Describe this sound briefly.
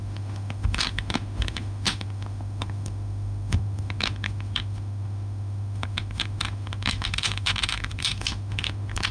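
Atomic fidget ball squeezed and worked in the hand, its hard glossy balls clicking and clacking against each other.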